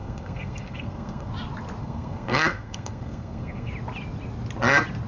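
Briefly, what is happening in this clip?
Ducks quacking.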